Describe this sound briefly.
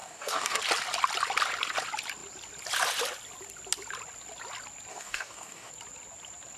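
Shallow creek trickling over stones, under a steady high-pitched insect drone.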